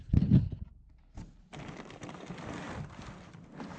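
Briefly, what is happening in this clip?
Crumpled kraft packing paper, cardboard box flaps and plastic wrap rustling and crinkling in irregular handfuls as a box is unpacked by hand, with a few dull thumps.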